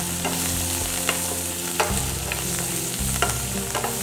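Shallots, green chillies, garlic and coriander sizzling in hot groundnut oil in a stainless-steel pan while a wooden spatula stirs them, with a few sharp, irregular taps of the spatula against the pan.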